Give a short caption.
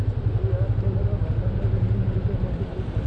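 Motorcycle running steadily along a road, its engine and road noise heard as a constant low drone.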